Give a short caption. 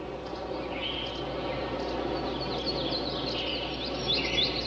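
Birds chirping over a steady outdoor background noise.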